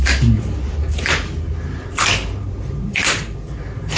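Finger snaps keeping a slow, steady beat, about one snap a second, four in all, setting the tempo to snap along to.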